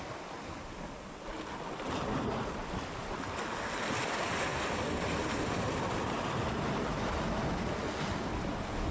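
Sea waves washing and breaking against a rocky shoreline, with wind buffeting the microphone. The surf grows louder about four seconds in.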